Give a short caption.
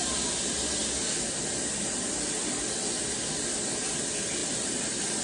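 Kitchen tap turned on and running steadily into the sink.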